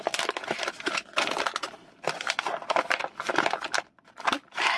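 Crinkling and rustling of a paper tool-kit pouch being unrolled and opened by hand, a run of irregular crackles with a short pause about four seconds in.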